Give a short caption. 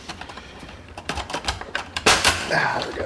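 Hard plastic casing of a Cisco 7960/7940 IP phone clicking, creaking and scraping as the top housing is wiggled and slid off its base.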